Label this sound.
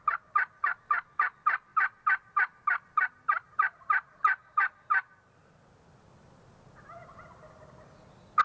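turkey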